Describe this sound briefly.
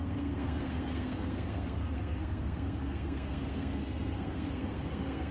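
Four GE Evolution-series diesel locomotives, with V12 four-stroke engines, chugging under load as they haul a double-stack container train.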